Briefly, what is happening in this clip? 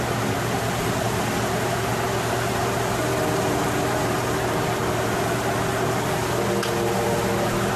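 Ground pork, tomatoes and corn sizzling in a hot skillet, stirred with a wooden spatula that now and then clicks and scrapes against the pan.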